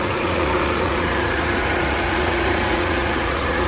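Mercedes-Benz car engine idling steadily and smoothly, with a constant hum over the idle that is taken first for the cooling fan and then for the compressor.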